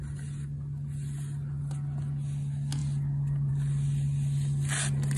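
A steady low motor hum at one unchanging pitch, slowly getting louder, with a few short scratchy sounds near the end.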